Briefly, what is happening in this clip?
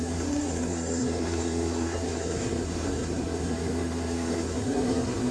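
Rolls-Royce BR715 turbofan of a Boeing 717-200, heard inside the cabin right beside the rear-mounted engine, running steadily in flight: a loud, constant drone with a deep hum and several held tones over a rush of air.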